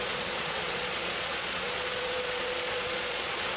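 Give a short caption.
A hard-PVC pelletizing line running: a loud, even rushing noise with a steady mid-pitched tone over it, unchanging throughout.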